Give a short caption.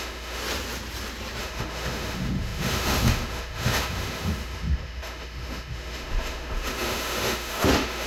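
Clear plastic wrapping crinkling and rustling, with cardboard scraping, as packed parts are pulled out of a large cardboard box.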